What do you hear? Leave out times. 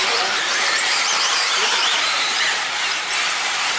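Several 2WD off-road RC buggies racing together, a dense high-pitched motor whine that keeps rising and falling as the cars accelerate and brake.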